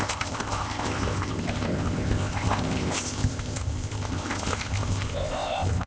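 Seaside ambience: a steady low rumble with faint scattered ticks, and a short faint wavering call near the end. It cuts off abruptly just before the end.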